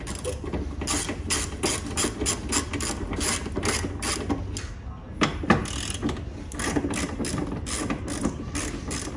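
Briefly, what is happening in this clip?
Hand ratchet with a 10 mm socket on an extension clicking rapidly in runs as bolts are spun out. The runs are broken by short pauses between bolts.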